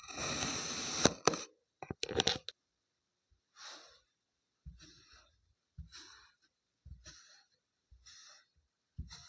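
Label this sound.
kinetic sand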